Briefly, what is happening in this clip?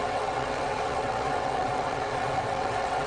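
A steady mechanical hum with a hiss over it, while butter and flour bubble into a roux in a cast iron Dutch oven.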